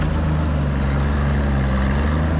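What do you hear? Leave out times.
Oliver 1600 tractor's six-cylinder engine running steadily under way, heard close up from the driver's seat.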